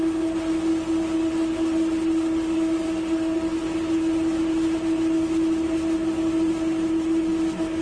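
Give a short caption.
Steady, loud hum of an electric fan motor at a charcoal grill, holding one pitch throughout.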